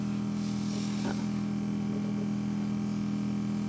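LuminessAir airbrush makeup compressor running with a steady hum, and air hissing from the airbrush gun, which blows air as soon as the compressor is switched on.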